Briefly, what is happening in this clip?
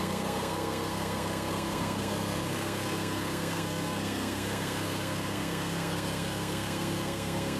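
A few clicks and knocks.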